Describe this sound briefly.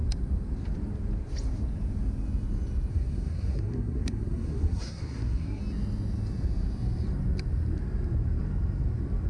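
Wind buffeting the microphone, a loud, steady low rumble throughout.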